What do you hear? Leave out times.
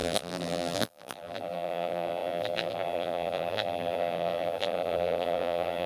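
Road traffic on a rain-wet street.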